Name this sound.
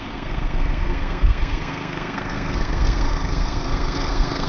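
lawnmower engine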